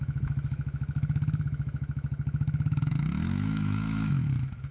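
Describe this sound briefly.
Suzuki King Quad ATV engine running steadily under load while pulling a tree stump on a tow strap.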